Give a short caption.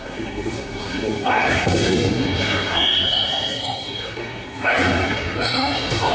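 Dodgeballs thudding and bouncing on a hardwood gym floor in a string of short, sharp hits, echoing in a large gymnasium.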